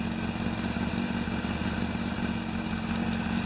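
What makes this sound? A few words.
motorcycle engine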